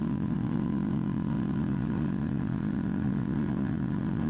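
Parsun F5 BMS outboard motor, a 5 hp single-cylinder four-stroke, running steadily at full throttle under load.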